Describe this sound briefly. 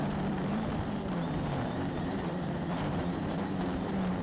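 The quadcopter's four Multistar 2212 920kv brushless motors spinning 10x4.5 propellers in flight, heard through an action camera mounted on the frame.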